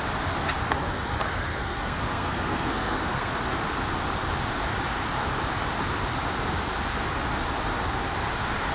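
Steady rumble and hiss of water pouring through a dam's open spillway gates, with a few faint clicks about half a second in.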